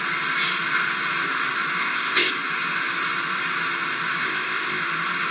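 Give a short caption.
Steady hiss of background noise.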